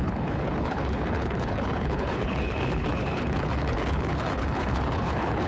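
Dense fireworks barrage: many shells bursting at once in continuous booming and crackling, loud enough to overload the microphone. A faint high whistle rises through it for about a second midway.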